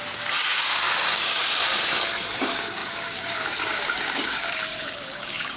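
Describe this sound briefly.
Thick coconut milk poured from a jug into a hot wok of frying chili paste and leaves.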